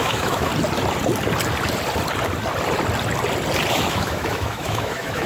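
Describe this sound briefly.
Steady hiss of outdoor ambient noise, wind-like, with a few faint scattered clicks.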